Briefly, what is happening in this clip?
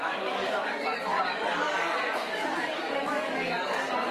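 Many people talking at once around tables: a steady din of overlapping conversations in which no single voice stands out.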